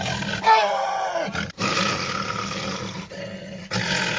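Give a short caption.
A man roaring and growling animal-like into a galvanised metal trash can held up to a studio microphone, the can's hollow, ringing body colouring the voice. The roars come one after another with short breaks, rising and falling in pitch.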